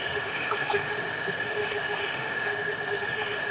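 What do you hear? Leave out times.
Belt-driven wood lathe running steadily, its electric motor giving a steady whine.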